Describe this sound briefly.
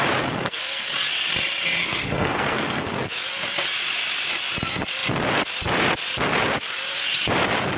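Electric angle grinder running against square steel tubing, its loud rough grinding noise rising and falling over a steady motor whine.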